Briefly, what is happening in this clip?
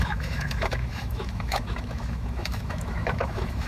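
Steady low rumble inside a car, with soft chewing and handling noises and a few sharp clicks as fried food is picked apart by hand.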